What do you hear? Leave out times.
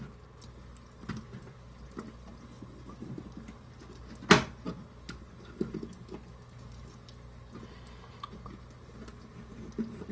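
Small knife cutting and scraping raw quail breast off the bone on a cutting board: soft, wet handling sounds with scattered light clicks.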